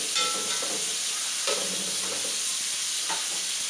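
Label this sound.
stirring spoon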